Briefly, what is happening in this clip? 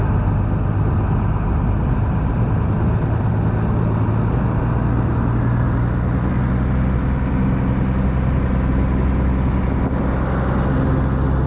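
Ferry boat's engine running steadily under way, with the rush of water churning in its wake.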